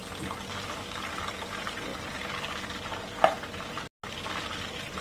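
Hot oil in a wok sizzling steadily around battered chicken pieces as they are deep-fried and lifted out with a slotted spatula. A single sharp knock sounds about three seconds in, and the sound cuts out for a moment just after.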